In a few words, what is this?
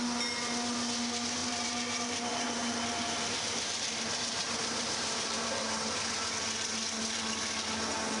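freight train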